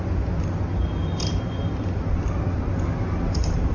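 A few faint, sharp clicks of computer input, spread about a second apart, over a low steady hum.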